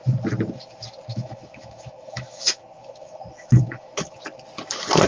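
Trading cards being handled and flipped through by hand: soft, scattered rustles and clicks of card stock sliding against card stock, with a couple of louder taps in the second half, over a faint steady hum.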